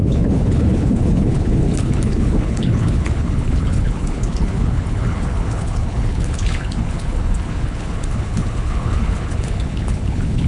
A strong storm on the very poor village of Garnarich. We wait below a small bridge and near a small river. We are wet and cold.
Armenia, 10 September 2018